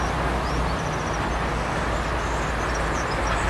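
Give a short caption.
Diesel-hydraulic locomotive approaching with a train, its engine drone and running noise growing steadily louder as it nears.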